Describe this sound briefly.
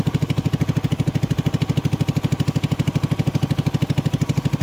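Small boat's engine running steadily with a fast, even pulsing beat.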